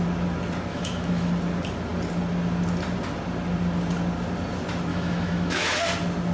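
A man blowing his nose hard into a paper napkin, one loud blow lasting about half a second near the end with a second starting just after; his nose is running from spicy food.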